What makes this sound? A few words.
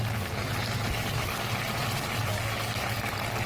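simmering pot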